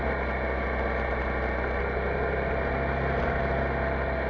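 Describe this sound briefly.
Motorcycle engine running under way, its pitch climbing and falling as the rider accelerates and eases off through the bends.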